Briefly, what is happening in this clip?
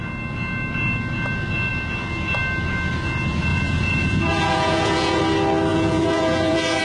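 Canadian National freight train approaching a grade crossing, its diesel locomotives rumbling low.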